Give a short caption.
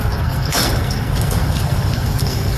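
Eggs frying in hot bacon grease in a stainless steel pan over a charcoal grill, sizzling with a steady crackle of small pops.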